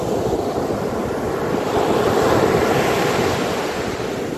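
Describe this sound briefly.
Sea waves breaking and washing up over a sandy beach.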